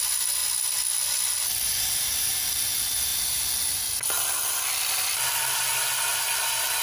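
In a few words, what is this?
power tool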